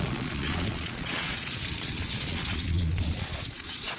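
Surf washing on a shingle beach, with wind on the microphone. A louder rush comes about a second in.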